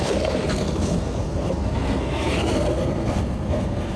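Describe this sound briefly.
Radio-controlled two-wheel-drive monster truck driving over loose dirt and gravel, its motor and tyres running steadily and swelling louder a few times.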